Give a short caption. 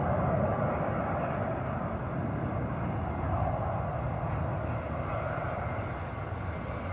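An Airbus A319-131 on final approach, its two IAE V2500 turbofan engines running.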